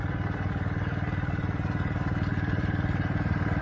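A small engine running steadily with a fast, even low pulsing.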